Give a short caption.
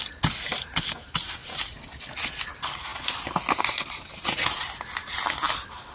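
Paper rustling, rubbing and crinkling as hands smooth a glued book page onto scrunched brown packing paper and handle the crinkly pocket.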